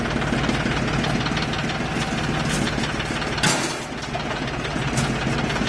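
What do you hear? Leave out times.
Yanmar YM1510D tractor's diesel engine running steadily.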